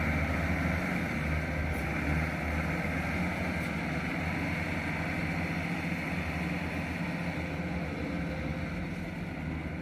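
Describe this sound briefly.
Rice combine harvesters' diesel engines running together under load as the machines haul through deep paddy mud.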